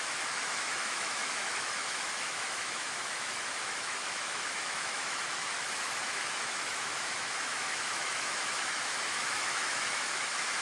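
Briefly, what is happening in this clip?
Heavy tropical downpour: an even, loud hiss of rain pouring down without letup.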